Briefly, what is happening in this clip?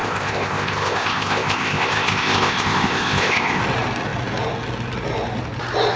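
Lionel model train running on its track: a steady whirring, rattling run with a low, even hum underneath.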